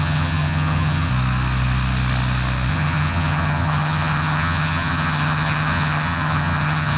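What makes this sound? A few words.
propeller aircraft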